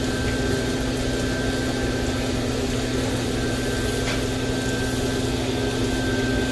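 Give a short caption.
Water spraying steadily from a hand-held hose sprayer onto a dog's coat in a steel wash tub, over a constant motor hum with a thin high whine.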